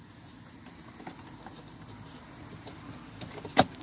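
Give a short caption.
Three sharp plastic clicks or knocks as a hand works the interior door panel and pull handle of a BMW 5 Series door.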